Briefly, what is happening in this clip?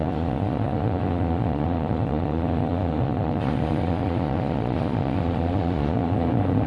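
Mercedes-Benz Citaro C2 city bus's diesel engine running as the bus drives, heard from inside the bus.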